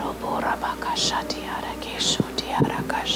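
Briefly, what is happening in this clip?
Soft whispered speech, quiet murmured prayer.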